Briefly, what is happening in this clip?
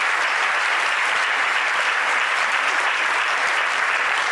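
A large audience applauding, dense and steady for the whole stretch.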